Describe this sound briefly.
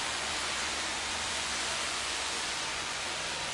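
Traffic on a rain-soaked city street.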